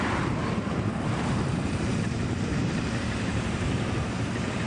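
CSX freight train's diesel locomotive running as it rolls slowly toward the crossing: a steady low rumble, with wind noise on the microphone.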